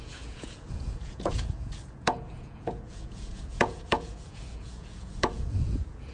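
Stiff-bristled plastic scrub brush scrubbing the wet steel deck and caster wheel of a zero-turn mower, with the bristles rasping and the brush knocking sharply against the metal about five times.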